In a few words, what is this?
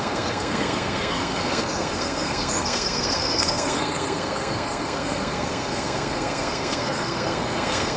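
plastic bag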